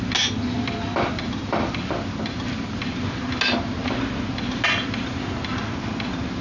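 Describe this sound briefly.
Five sharp clicks or clinks at uneven intervals over a steady low hum.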